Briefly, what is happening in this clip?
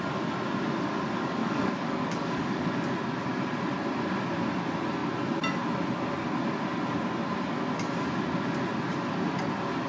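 Steady hum of kitchen machinery, with a few light metal clinks of a ladle against pot and plate.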